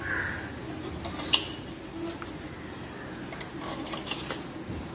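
Light metallic clinks as steel head bolts knock together in a hand and are dropped into the bolt holes of a small engine's aluminium cylinder head. There are two short runs of clinks, about a second in and again around four seconds in.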